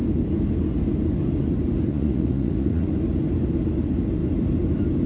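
Steady low roar of a jet airliner in flight, engine and airflow noise heard inside the passenger cabin.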